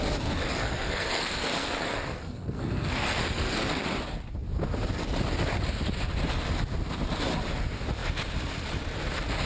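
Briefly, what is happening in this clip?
Wind rushing over an action camera's microphone while skiing downhill, mixed with the hiss of skis sliding on packed snow. The noise is steady and loud, dropping away briefly now and then.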